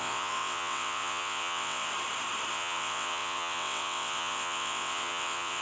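Dyson Cinetic Big Ball canister vacuum cleaner switching on abruptly and running with a steady, loud rush of airflow. Its floor head's brush roll is spinning again, now that a ball of hair wound tight behind the drive mechanism has been cleared.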